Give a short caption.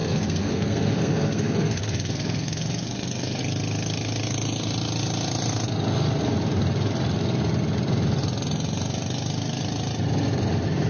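Motorized outrigger banca's engine running steadily at speed, with water rushing and splashing along the hull.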